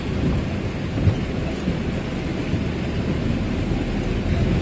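Steady low rumble and hiss of a camper van driving slowly on a wet road in rain, heard from inside the cab: tyres on wet tarmac and rain on the windscreen, with the wiper sweeping.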